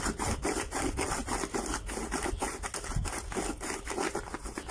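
Hand pepper mill grinding black peppercorns, a fast steady run of crunching clicks as its top is twisted.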